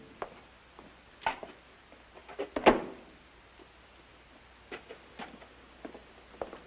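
A scattered series of short knocks and clicks, a few close together about one and a half to three seconds in, the loudest near three seconds, then a few fainter ones later.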